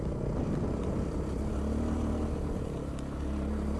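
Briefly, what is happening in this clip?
Motorcycle engine running steadily as the bike rides a rough off-road trail.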